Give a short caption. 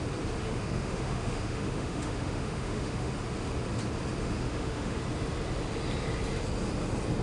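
Steady cabin roar inside an Airbus A380 climbing out after takeoff: engine and airflow noise, with a few faint clicks and rattles from the cabin.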